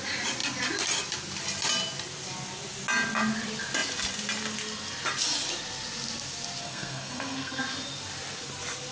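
Besan pakodas sizzling in hot oil in a wok while a perforated steel ladle scoops them out, clinking and scraping against the pan and a steel plate; several sharp clinks, the loudest about three seconds in.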